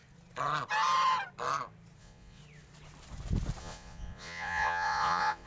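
White domestic geese honking: a burst of harsh honks about half a second in, then a longer run of honks over the last second and a half. A low thump comes about halfway through.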